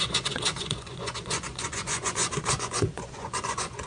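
Scratch-off lottery ticket being scratched with a small tool: a faint run of quick rasping strokes, several a second, as the coating comes off the number spots.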